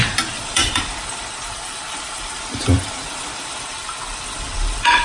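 Kitchenware clicking and knocking as plates are handled: two sharp clicks about a second in, a duller thump, then a louder knock with a short ring near the end, over a steady low hiss.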